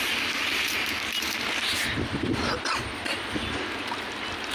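Outdoor ambience of wind and water at a lake's edge: a steady hiss with a few short sharp knocks or splashes, the loudest a little over two and a half seconds in.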